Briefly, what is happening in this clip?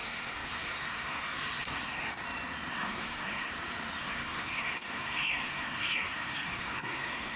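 Outdoor field ambience: a steady high insect trill over a hiss of crickets, broken by a few sharp clicks.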